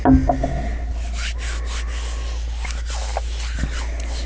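A stemmed whisky tasting glass set down on a wooden tabletop: a sharp knock with a brief ring, then a lighter second tap. After it come faint mouth and lip sounds as the whisky is held and tasted.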